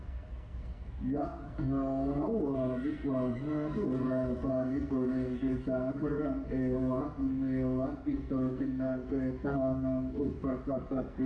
Soundscapes > Urban
Monk's Voice at Wat Arun, Bangkok, Thailand (Feb 23, 2019)
Field recording of a monk speaking softly at Wat Arun temple in Bangkok. Includes temple reverb and surrounding ambient noise.
Bangkok, Thailand, echo, human, spiritual, ambient, temple, Wat, voice, Arun, monk